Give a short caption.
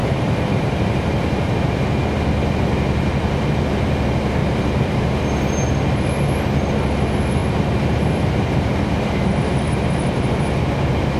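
Cabin sound of a NABI 40-SFW transit bus under way, its Cummins ISL9 inline-six diesel running steadily over road noise.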